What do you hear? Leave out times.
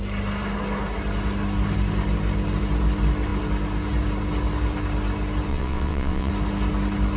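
Miele W1 front-loading washing machine running: a sudden noisy start.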